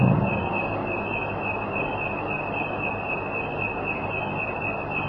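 Pause in a recorded talk: steady hiss from the recording, with a constant thin high whine running through it, and a brief faint low sound about half a second in.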